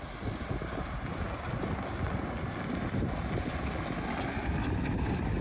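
Wind buffeting the microphone: a low, gusty rumble that grows louder near the end.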